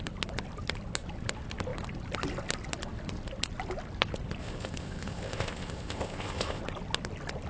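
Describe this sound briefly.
Wood fire burning.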